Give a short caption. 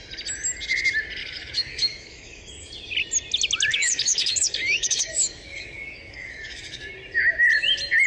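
Birds singing and chirping, several songs overlapping.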